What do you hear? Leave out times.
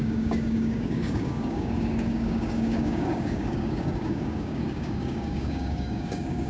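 Freight cars of a long train rolling past.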